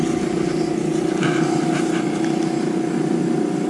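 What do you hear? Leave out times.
A boat engine running steadily at one constant pitch, with a few faint handling rustles over it.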